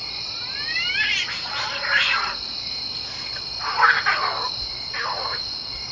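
Night-time chorus of crickets chirping steadily, with a few short animal calls breaking in over it.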